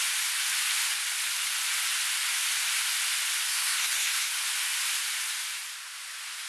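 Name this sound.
river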